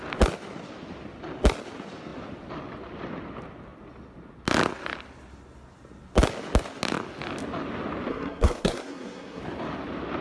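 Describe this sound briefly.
Multi-shot consumer fireworks cake firing.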